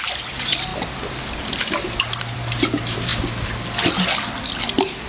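Pool water sloshing and splashing, with drips and small splats, as a small child in inflatable armbands hauls herself out over the pool edge. A low steady hum comes and goes underneath.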